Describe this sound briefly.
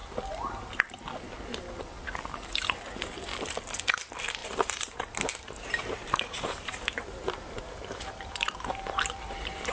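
Close-miked peeling and eating of raw red shrimp: shells cracking and crackling as they are pulled apart by hand, with chewing of the flesh, a steady run of sharp clicks and wet crackles.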